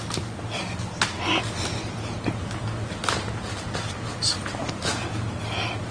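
Scattered faint scuffs and small knocks of feet shifting on a wooden floor and clothing rustling as two people grapple in push hands, over a steady low hum.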